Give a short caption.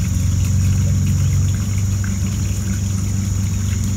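Steady background hum with a continuous thin high-pitched whine and a faint hiss, unchanging throughout.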